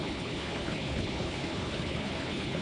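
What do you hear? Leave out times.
Steady rushing noise of a lit gas Bunsen burner flame, even and unbroken.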